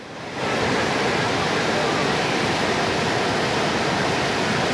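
Torrent of storm floodwater rushing through a flooded channel, a steady loud rush of water that comes in sharply about half a second in.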